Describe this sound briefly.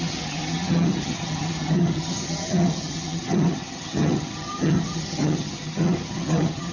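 GWR 1500-class pannier tank steam locomotive starting a train.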